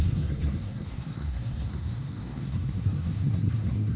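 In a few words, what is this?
insects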